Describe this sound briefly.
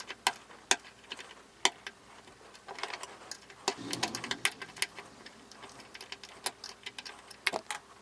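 Irregular small metallic clicks and ticks as steel pliers and a pick pry at a ball bearing's brass cage to take it apart, the metal parts knocking against each other.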